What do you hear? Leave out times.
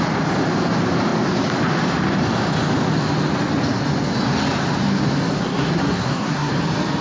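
Children's mini butterfly train running round its steel track under test, a steady rumble of wheels on the rails and the drive.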